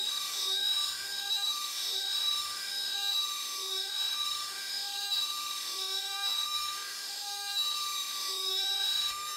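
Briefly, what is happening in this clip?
CNC router spindle screaming at a steady 24,000 RPM, a high whine with a tone near 400 Hz and its overtones, extremely loud.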